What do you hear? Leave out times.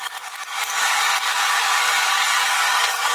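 Fast-forwarded forge work at the anvil: hammer blows and tong handling of a hot steel strip, sped up so they run together into a continuous thin, dense clatter with no low end.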